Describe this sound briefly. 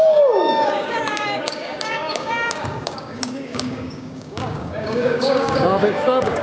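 Basketball dribbled and bouncing on a gym court during live play, a run of short sharp bounces mixed with indistinct shouting voices.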